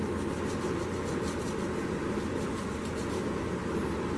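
Steady mechanical hum of running workshop machinery, with faint scratchy ticks of fingers pressing coffee grounds into a crack in the wooden tankard.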